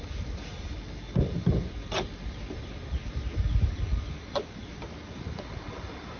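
A few sharp knocks and clicks, the loudest about a second in, as a plastic spray bottle of bleach is worked and set down on a tabletop, with handling of the wet, rubber-banded fabric.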